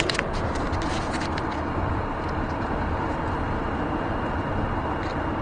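Steady road and engine noise inside a van's cab at motorway speed, with a few light clicks in the first half second.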